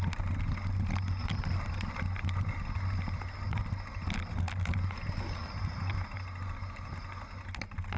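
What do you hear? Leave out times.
Mountain bike riding over a rough dirt trail, heard from a camera mounted on the bike or rider: a steady low rumble with frequent clicks, knocks and rattles as the tyres go over roots and stones.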